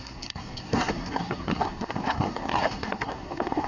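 Handling noise as the camera is picked up and repositioned on a table: a string of irregular small knocks, taps and fingertip scrapes close to the microphone.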